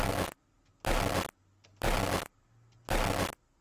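A half-second snippet of a spirit-voice (ITC) experiment recording, played back four times in a row from an audio editor: each play is a loud burst of harsh, hissing noise, about one a second. The experimenter hears it as a possible word, 'ever', 'he was' or 'error'.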